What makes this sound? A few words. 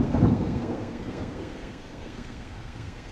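thunder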